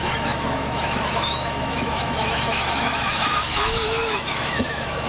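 1/10-scale electric 4WD RC buggies racing on dirt, their motors whining up and down in pitch as they accelerate and slow through the corners.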